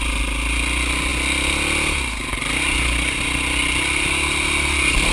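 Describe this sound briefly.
Dirt bike engine running as the bike is ridden along a rough trail, its pitch rising and falling with the throttle.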